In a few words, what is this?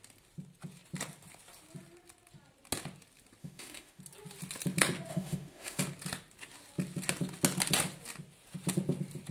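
packing tape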